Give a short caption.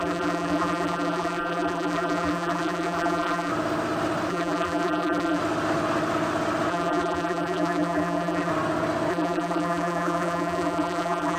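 Material-handling plant machinery running: a steady, unchanging hum with two constant tones.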